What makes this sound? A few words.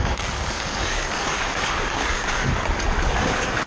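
ice skates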